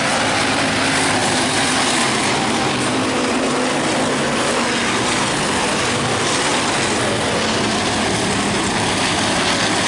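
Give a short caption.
Factory stock dirt-track race cars' engines running together as the pack laps the oval, a steady, unbroken engine drone.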